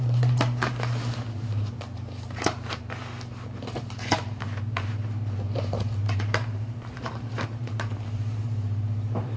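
A deck of tarot cards being shuffled and handled by hand: soft, irregular card rustles and sharp little clicks. A low, steady hum runs underneath.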